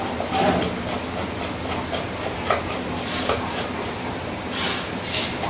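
Scattered light metal clicks and scrapes from a rusty metal fan stand being worked by hand with a tool, over a steady low hum.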